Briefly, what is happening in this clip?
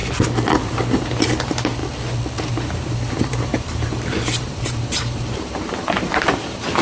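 Small puppies scrabbling and shuffling about in a cardboard box lined with paper and cloth: irregular scratching, claw clicks and crinkling of the lining.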